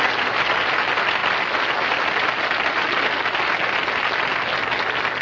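Studio audience applauding, a steady wave of clapping that begins to fade away at the very end.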